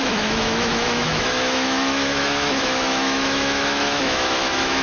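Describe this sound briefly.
Oreca LMP2 prototype's Gibson V8 heard from inside the cockpit, accelerating hard. Its pitch climbs.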